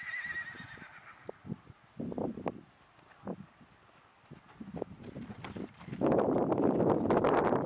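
A horse whinnies once at the start, a wavering high call lasting about a second and a half. Then come the scattered hoofbeats of a horse trotting on a sand arena. In the last second and a half a loud rushing noise sets in as the horse passes close by.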